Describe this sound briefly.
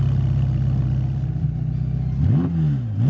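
Ferrari Portofino M's twin-turbo V8 idling steadily while it warms up after a cold start.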